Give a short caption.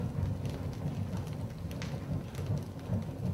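Fire burning: a steady low rumble of flames with scattered crackles and pops.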